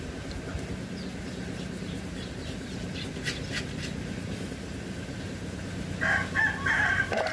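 A rooster crowing once, about six seconds in, a single call of about two seconds that ends on a falling note. Earlier, two light clicks of small metal parts being handled.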